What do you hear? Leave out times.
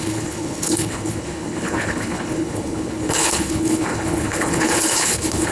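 Pieces of drumstick (moringa pod) dropped into a steel pot of boiling tamarind curry: several short wet splashes and plops, over a steady low hum.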